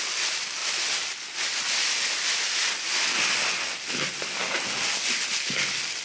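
Thin plastic carrier bags crinkling and rustling as they are scrunched and pushed into a plastic bottle, a dense crackle with sharper crackles throughout.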